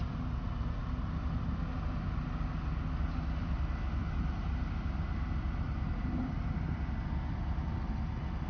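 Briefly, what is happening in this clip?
Heavy construction-machinery engine running steadily at constant speed: a low, even engine hum with no revving or changes in pace.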